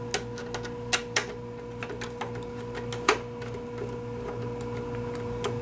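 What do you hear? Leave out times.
Scattered light clicks and ticks from a screwdriver backing a screw out of the rear panel of an Alienware X51 computer case.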